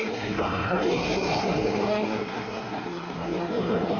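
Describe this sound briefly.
Car engine revved hard through a burnout, held high with its note dipping and climbing again several times, while the spinning rear tyres screech against the pad.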